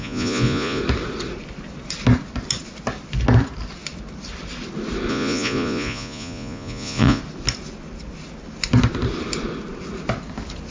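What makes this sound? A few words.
knitting needles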